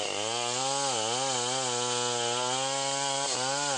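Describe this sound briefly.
Stihl 070 two-stroke chainsaw cutting into the base of a large standing tree at full throttle.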